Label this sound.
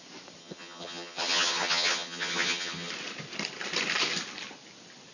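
pet tunnel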